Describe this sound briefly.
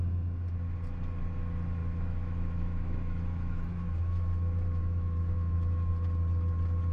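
Tractor engine running steadily under load while pulling a tandem disk, heard from inside the cab as a deep, even drone with a steady whine on top.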